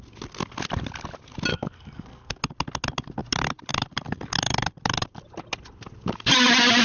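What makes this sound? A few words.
hand tools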